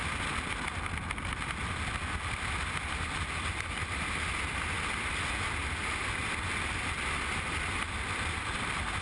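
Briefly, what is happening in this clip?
Loud, steady freefall wind buffeting the camera's microphone, a continuous rushing noise from falling through the air at terminal speed.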